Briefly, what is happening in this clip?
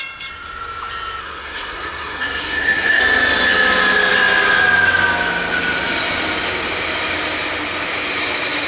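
Metra double-deck gallery cars rushing and clattering past at speed.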